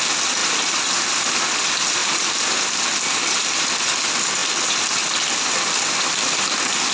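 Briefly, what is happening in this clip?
Heavy rain falling steadily on concrete and walls.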